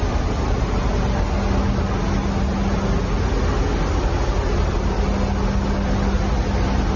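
Steady ship engine-room machinery noise: a constant deep rumble with hiss above it, and a faint steady hum joining in about a second in.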